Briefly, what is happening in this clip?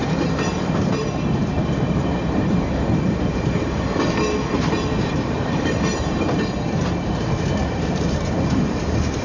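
Streamlined stainless-steel passenger cars of a passing train rolling by close up, their wheels clicking over the rail joints over a steady rumble. Thin high ringing tones from the wheels come and go.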